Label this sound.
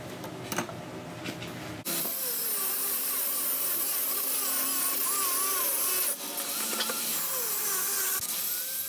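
angle grinder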